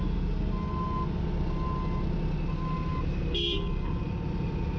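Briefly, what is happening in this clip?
John Deere 210G excavator's diesel engine running steadily.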